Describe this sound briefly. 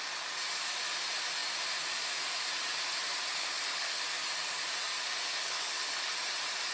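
Steady hiss of room tone.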